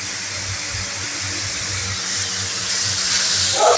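Steady low background hum under an even hiss, with no distinct event; the hiss swells slightly toward the end.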